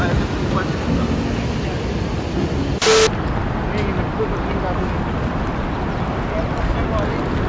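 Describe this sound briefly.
Steady rush of the Narmada's water pouring over the Dhuandhar Falls.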